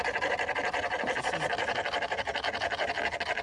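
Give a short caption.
Skateboard tricks: a few sharp pops and landings with wheels rolling on stone.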